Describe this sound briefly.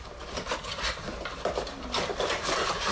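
Cardboard smartphone box being worked open by hand.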